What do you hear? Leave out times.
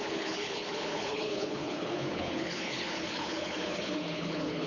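Race car engines on the circuit, a continuous loud drone of several engines at once, their pitch drifting slowly up and down as cars pass.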